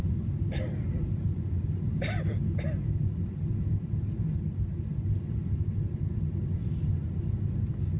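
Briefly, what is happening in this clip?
Steady low rumble inside the cabin of a Boeing 777-300ER on final approach: its GE90 engines and the airflow over the airframe, heard at an even level throughout.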